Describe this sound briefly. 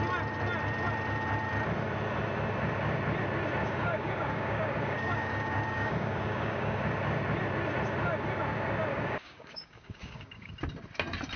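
Diesel engine of a 2S4 Tyulpan tracked self-propelled mortar running steadily.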